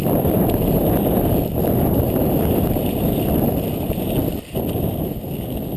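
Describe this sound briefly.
Riding noise from a moving bicycle: wind on the camera microphone and tyres rolling over a wet, snow-dusted dirt road make a loud, even low noise.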